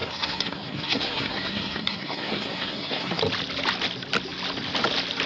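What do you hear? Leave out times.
Water rushing and slapping against the bow of a canoe moving through choppy water: a steady wash of noise broken by many small, sharp splashes.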